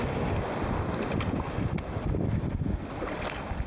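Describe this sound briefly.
Small waves breaking and water washing around the microphone in shallow surf, with wind buffeting the microphone and a few sharp splashes.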